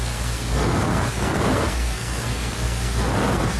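Steady hiss with a low hum beneath it, swelling and fading a few times. It is the background noise of an old recorded soundtrack, heard between narration lines.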